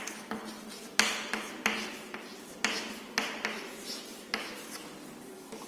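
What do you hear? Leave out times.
Chalk writing on a chalkboard.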